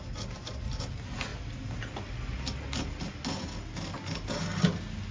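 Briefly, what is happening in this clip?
Kitchen knife cutting and scraping along a conger eel on a wooden cutting board: a run of short rasping strokes and small clicks.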